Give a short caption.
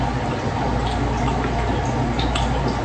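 A few faint wet clicks from hands picking cheese- and sauce-laden nacho chips off a tray and eating, over a steady low hum.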